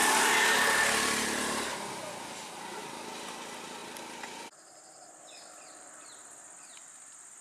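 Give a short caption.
An auto-rickshaw's small engine passing close by, its note dropping in pitch as it goes past.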